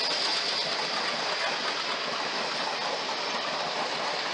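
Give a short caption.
Indian Railways express train's coaches running past close by, a loud, steady rush of wheels on rail.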